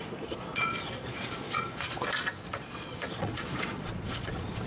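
New thin steel brake-pad abutment clip being pushed and snapped into a rear disc-brake caliper bracket by hand: a string of small metallic clicks and light ringing taps, most between about one and three and a half seconds in.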